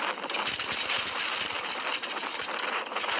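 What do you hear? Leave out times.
Steady rough noise of wind and choppy water aboard a small open fishing boat, with many small knocks and rattles.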